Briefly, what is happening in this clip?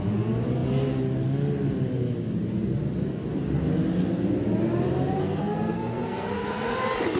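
BMW S1000RR superbike's inline-four engine revving up through the gears as it approaches, its pitch climbing in steps.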